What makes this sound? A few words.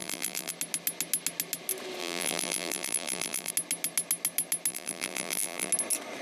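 anvil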